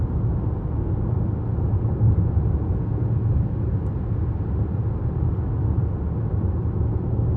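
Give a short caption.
Steady road noise inside a car cruising on a freeway: a constant low rumble of tyres and engine heard through the cabin.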